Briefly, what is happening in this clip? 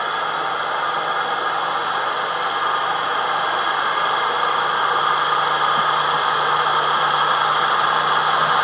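Wanke spin dryer's motor and drum spinning up: a steady whirring hum that grows gradually louder as it gains speed, running upright on newly replaced rubber mounts.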